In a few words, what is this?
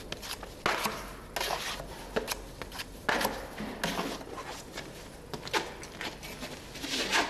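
filler knife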